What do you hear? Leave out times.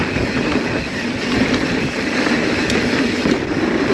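Mountain bike descending a trail at speed, heard from a handlebar-mounted camera: wind rushing over the microphone and tyres rolling over dirt and wooden northshore planks, with a few sharp knocks as the bike hits bumps.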